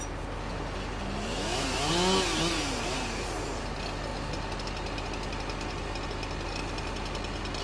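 Small top-handle chainsaw idling with a rapid, even putter, revved up and back down once about two seconds in.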